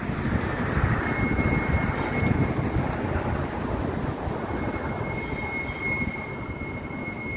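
CAF Urbos tram approaching slowly along street track, a thin steady high squeal from its wheels on the rail starting about a second in, over a low rumbling noise that slowly fades.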